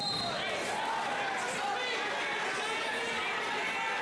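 Many overlapping voices of spectators and coaches shouting at once in a large echoing gym, with a thump near the start.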